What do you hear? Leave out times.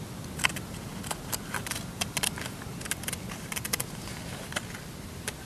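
Small scissors snipping through graph paper to cut out a paper lure template: a string of irregular sharp snips and paper crinkles over a faint steady background.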